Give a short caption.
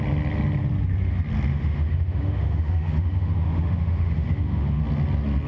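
Demolition derby car's engine running loud, its revs rising and falling again and again, heard through a camera mounted on the car.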